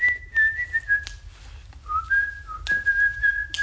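A person whistling a tune, a single clear tone stepping up and down, with a few sharp clicks in between.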